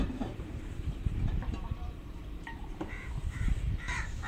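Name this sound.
crow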